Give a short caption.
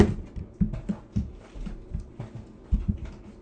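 Handling noise on a tabletop.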